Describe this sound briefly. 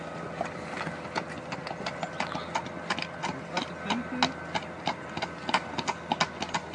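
Hooves of two horses trotting on an asphalt road, a quick clip-clop that grows louder as they come closer.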